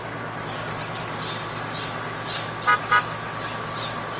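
Two short horn toots about a quarter second apart, over a steady low hum.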